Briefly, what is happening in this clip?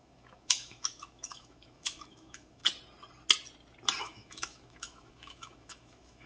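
Close-up eating sounds of seafood in butter sauce.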